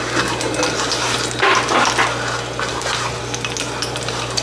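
Dried ancho chiles frying briefly in hot oil in a pan, a light crackling sizzle, with a utensil knocking and scraping against the pan as they are turned; the loudest knock comes about one and a half seconds in.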